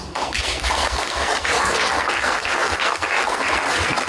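Audience applauding, many hands clapping at once, starting suddenly and keeping up steadily.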